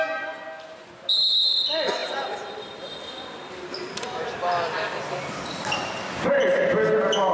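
A referee's whistle blows one long, high, steady note about a second in and fades over the next couple of seconds, echoing in the gym. A basketball bounces on the court, and loud shouting from players and spectators starts near the end.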